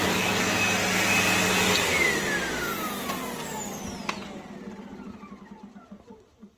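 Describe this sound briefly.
Sebo X4 upright vacuum running steadily over carpet.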